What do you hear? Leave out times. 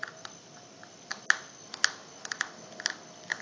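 Light, irregular clicks of a small precision screwdriver working a slightly stuck screw out of a Galaxy Nexus's plastic rear frame, about a dozen small ticks of metal on screw and plastic.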